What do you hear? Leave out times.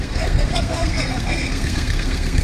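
Distant voices of cricket players calling out across the field, heard in short scattered bursts over a steady low rumble.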